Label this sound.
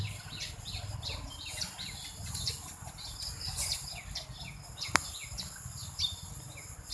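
chirping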